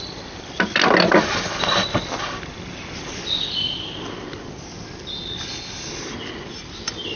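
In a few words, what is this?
plastic bag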